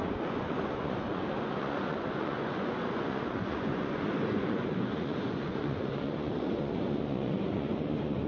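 Sea surf breaking and washing up a sandy beach: a steady rush of waves, swelling slightly midway.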